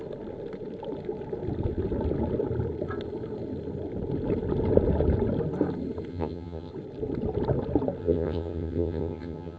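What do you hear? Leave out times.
Scuba regulator breathing heard underwater.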